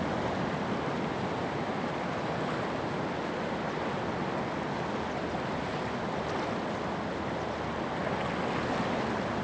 石門區德茂里, New Taipei City - the waves
at the seaside, Sound of the waves
Zoom H2n MS+XY
New Taipei City, Taiwan, 17 April